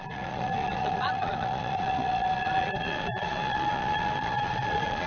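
A steady mechanical hum with street noise and faint distant voices.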